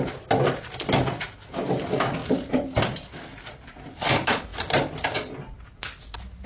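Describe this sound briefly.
Metal parts being handled and moved about: irregular clunks, knocks and scraping rustles.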